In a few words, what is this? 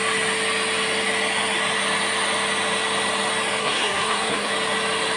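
vacuum cleaner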